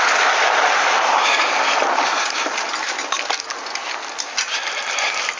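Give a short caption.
A car passing close by on a wet road.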